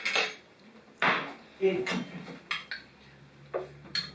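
Metal spoon and fork clinking against porcelain bowls while eating, a string of separate clinks with the loudest about a second in.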